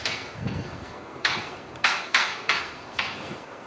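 Chalk writing on a blackboard: about eight short, sharp taps and scrapes at an uneven pace, each fading quickly.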